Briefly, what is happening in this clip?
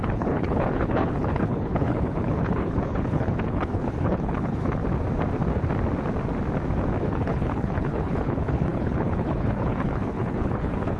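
Steady wind noise on the microphone of a moving car, mixed with the low rumble of tyres on asphalt.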